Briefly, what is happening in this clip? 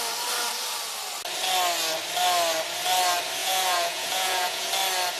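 Electric jigsaw cutting a wooden board, its motor whining steadily and dipping in pitch as the blade bogs in the wood.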